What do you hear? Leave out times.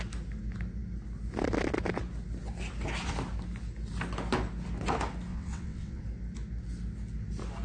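Pages of a picture book being turned by hand.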